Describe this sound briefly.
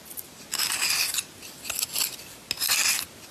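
A palette knife scraping and stirring wet pastel dust against a dish, mixing it into a paste: many short, irregular scrapes and taps in clusters.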